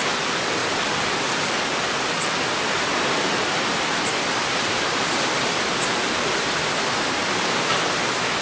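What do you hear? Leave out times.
Heavy rain falling steadily, a dense, even hiss with no letup.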